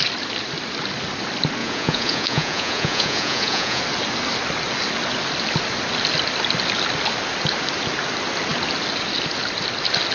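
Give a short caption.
Shallow stream water running and rippling steadily close by, with a light babbling flicker.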